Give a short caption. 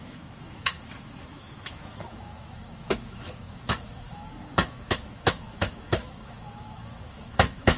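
Scattered sharp knocks from work on the house.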